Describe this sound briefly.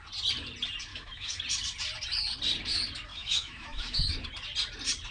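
A caged flock of white Java sparrows chirping without a break, many short, high calls overlapping one another.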